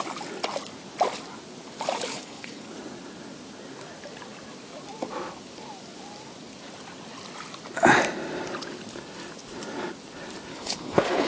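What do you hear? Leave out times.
Shallow river water sloshing and splashing as a hooked young bream is brought in and scooped up in a landing net, with scattered knocks and handling noises.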